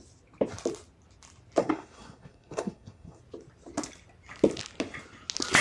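Kittens' paws and claws scrabbling and knocking on a plastic scale tray as they climb on and off it: a run of irregular clatters and scrapes, the loudest near the end.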